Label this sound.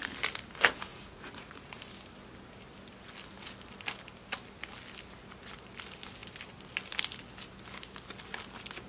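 slime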